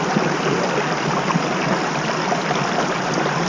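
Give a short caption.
A small hill burn running over rocks.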